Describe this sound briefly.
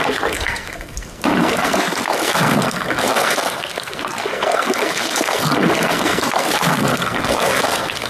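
Kayak paddling on calm water: double-bladed paddle blades dipping and splashing in turn, with water trickling off the raised blade.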